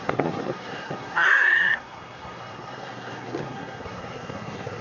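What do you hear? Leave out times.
Motor scooters riding past at close range, their small engines heard as a steady noise.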